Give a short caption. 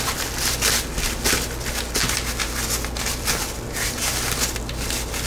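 Bubble wrap crinkling and rustling faintly as hands unwrap it from a package, in many small irregular crackles.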